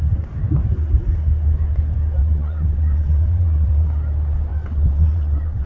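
A flock of snow geese calling, with faint, scattered short high calls over a steady low rumble.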